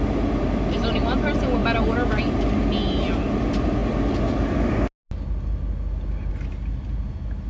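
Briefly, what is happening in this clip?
Steady rumble inside a car cabin with the engine running, under indistinct voices.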